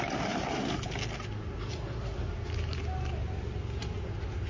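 Steady low hum of road traffic, with a brief loud rustling burst about a second long at the start and a few faint clicks later.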